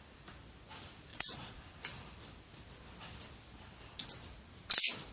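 Green glitter slime being stretched, squished and dropped onto a plastic board, making two loud sharp pops, about a second in and again near the end, with a few faint clicks between.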